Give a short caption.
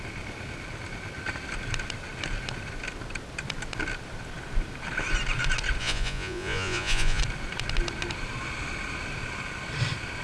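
Kawasaki dirt bike's engine running steadily as the bike rides slowly over a rough, stony trail.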